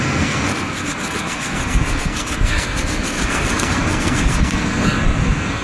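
Bow drill working: a wooden spindle spun back and forth by the bow, rubbing and grinding in a driftwood hearth board in a fast, even rhythm, one attempt to raise an ember by friction. A sharp click comes about four and a half seconds in.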